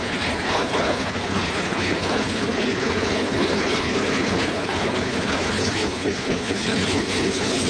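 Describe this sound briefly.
Loaded coal hopper cars of a freight train rolling past in a steady rumble, wheels clicking over the rail joints.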